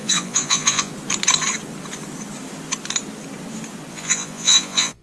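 Light metallic clicks and clinks as a welded steel bell crank with its rod end bearings is handled, coming in small clusters. The sound cuts off abruptly about four and a half seconds in.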